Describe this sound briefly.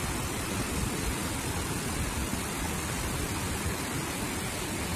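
Water rushing and splashing over a rocky waterfall and cascades: a steady, full hiss of falling water.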